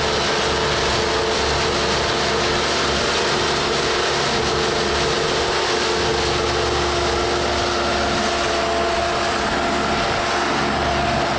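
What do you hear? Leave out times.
Başak 2075 tractor engine running steadily under load, driving a small square straw baler through its power take-off. The baler's pickup and packing mechanism works along with the engine in a continuous mechanical din.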